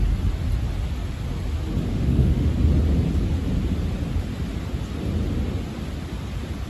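Thunder rumbling over steady rain, swelling about one and a half seconds in and dying away over the next few seconds.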